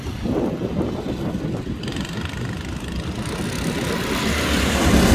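Go-kart engines running as several karts lap the track, getting louder near the end as they come closer.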